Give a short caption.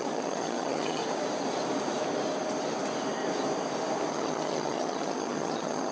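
Outdoor dawn ambience: a steady chorus of insects holding several high continuous tones over a constant low background hum.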